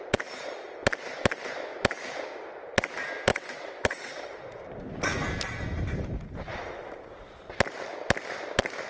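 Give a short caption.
Glock 34 9mm pistol fired in quick strings of sharp shots, each with a short echo, broken by brief pauses.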